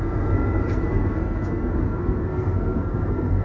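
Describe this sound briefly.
Airbus A220 airliner's steady engine and airflow roar, heard from inside the cabin.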